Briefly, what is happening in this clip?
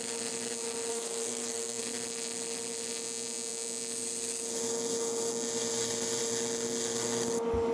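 AC TIG welding arc on an aluminum bike frame: a steady high buzz over a wide hiss.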